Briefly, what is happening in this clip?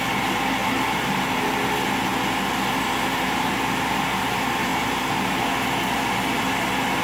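CNC router spindle and its dust extraction running steadily while the bit cuts into an aluminium composite panel.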